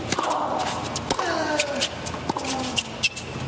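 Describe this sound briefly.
Tennis rally.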